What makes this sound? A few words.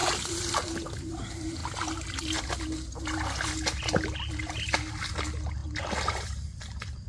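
forest ambience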